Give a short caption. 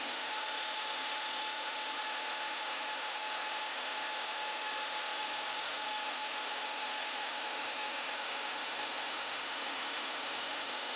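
Cordless drill running at one steady speed.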